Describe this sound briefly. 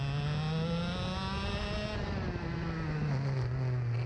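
IAME X30 125cc two-stroke kart engine heard close up onboard.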